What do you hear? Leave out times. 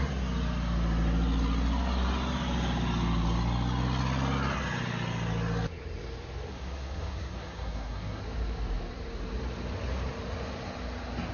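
Off-road 4x4's engine working hard under load, its pitch wavering.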